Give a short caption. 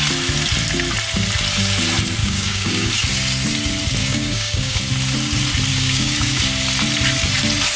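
Minced garlic frying in hot olive oil in a nonstick wok, a steady sizzle with the scrape of wooden chopsticks stirring.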